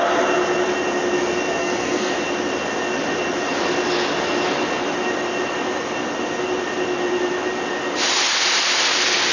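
Hankyu 5100 series electric train rolling slowly past the platform: a steady rumble of wheels and running gear with a faint steady hum. About eight seconds in, a sudden loud hiss starts and slowly fades.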